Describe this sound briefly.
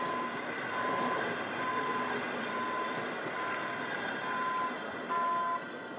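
Passenger coaches rolling past on the rails with a steady clatter and rumble.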